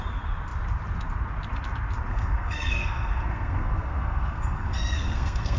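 Blue jay giving two short, harsh calls, about three and five seconds in, over a steady low rumble, with scattered light clicks. A sudden loud rush of noise comes just before the end.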